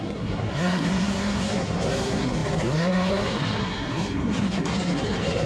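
Several enduro dirt-bike engines running at once, revved in short bursts so the pitch keeps rising and falling. One engine dips and climbs again sharply about two and a half seconds in.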